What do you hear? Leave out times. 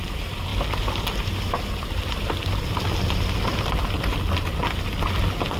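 Wind buffeting the microphone of a handheld camera as a low rumble, with irregular crackles and footsteps on grass while walking.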